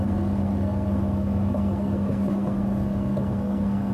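A steady low hum, with a few faint, light ticks scattered through it.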